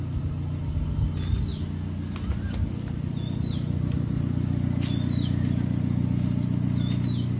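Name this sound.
tractor engine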